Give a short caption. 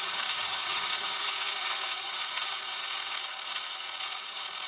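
MAG (gas-metal arc) welding arc burning steadily with a continuous high hiss as the back-side pass is laid on a thick steel plate butt joint.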